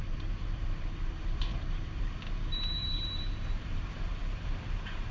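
Lexus LS400's V8 idling, heard from inside the cabin as a steady low hum. A faint high beep lasting about a second comes about two and a half seconds in.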